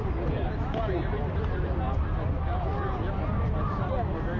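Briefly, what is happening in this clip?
Indistinct chatter of players and spectators at a youth baseball game, over a steady low rumble.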